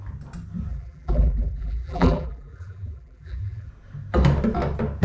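A heavy hub-motor rear wheel's axle is knocked and clunked against the metal swingarm dropouts as it is worked to fit: a few dull thuds, the sharpest about two seconds in, and more near the end. The axle will not go into the dropouts.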